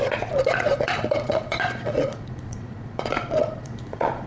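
A utensil clinking and scraping against a tin can as condensed cream of chicken soup is worked out of it into a plastic mixing bowl: a quick run of clinks and scrapes, a short lull, then a few sharper knocks near the end.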